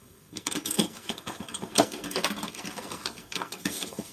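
A taped cardboard shipping box being pulled open by hand: irregular crackling and rustling of cardboard and packing tape, with a sharp crack about one and a half seconds in.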